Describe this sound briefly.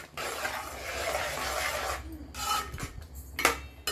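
A metal spoon stirring and scraping through broken wheat and water in a metal pot.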